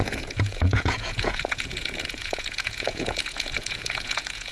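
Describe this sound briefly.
Underwater water movement and scraping as a rock lobster is shaken loose from its hole.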